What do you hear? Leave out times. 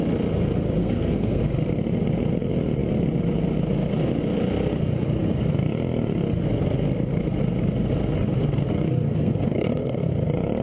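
Racing dirt go-kart's engine running hard, heard from on board, its pitch wavering up and down without a break.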